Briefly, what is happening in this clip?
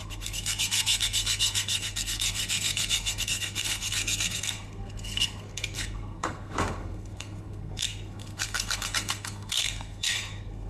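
Hard plastic toy fruit being handled and cut apart with a plastic toy knife.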